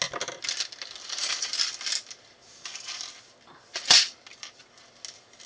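Small plastic minifigure parts clattering as they are tipped out of a plastic bag onto a wooden table, with the bag crinkling. There are many quick clicks and rustles, then one loud clack about three and a half seconds in.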